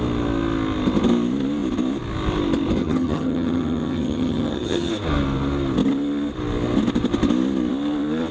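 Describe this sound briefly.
Yamaha YZ250 two-stroke dirt bike engine being ridden hard on a trail.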